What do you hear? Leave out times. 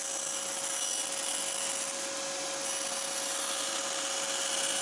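Bandsaw running and cutting through a thin plywood sheet along a curve, with a steady motor whine under the noise of the blade in the wood.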